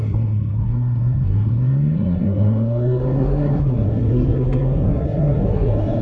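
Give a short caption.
Yamaha MT-09 motorcycle's inline-three engine running under way, holding a steady pitch.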